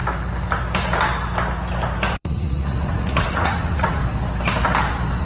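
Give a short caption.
Table tennis rally against a ball-throwing robot.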